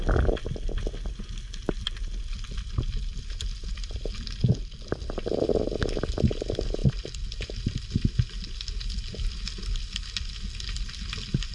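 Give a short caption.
Underwater reef ambience heard through a camera underwater: a steady crackling of many tiny clicks, typical of snapping shrimp on a coral reef, over a low rumble, with a few louder muffled swishes of water moving past the camera.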